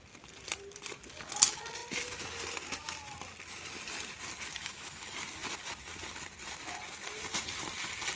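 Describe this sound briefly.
Plastic courier mailer bag crinkling and rustling as it is cut open with scissors and pulled apart by hand, with a few sharper crackles.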